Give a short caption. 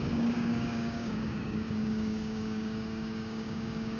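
2012 BMW S1000RR's inline-four engine at racing speed, heard from on board.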